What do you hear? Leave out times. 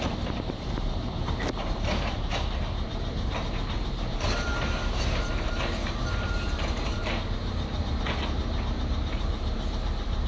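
Caterpillar 320 crawler excavator's diesel engine running steadily under work, with scattered sharp knocks.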